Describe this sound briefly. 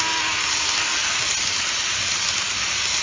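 TOMIX N-gauge E3 series Komachi model train running past on its track: a hissing rush of wheels on rails with a faint motor whine.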